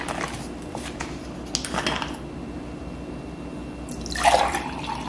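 Liquid poured from a bottle into a ribbed drinking glass, a short pour about four seconds in. A few faint short handling sounds come before it.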